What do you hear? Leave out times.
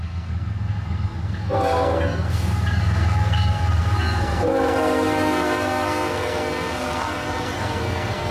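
Horn of a CN diesel freight locomotive sounding a series of blasts as the train approaches: a short one, a longer one, another short one.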